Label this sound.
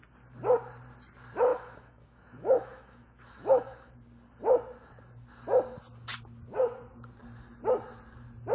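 dog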